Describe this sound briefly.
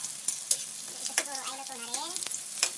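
Hot oil sizzling steadily around freshly added raw vegetable lumpia deep-frying in a metal wok, with scattered sharp pops and clicks of a metal spatula against the wok.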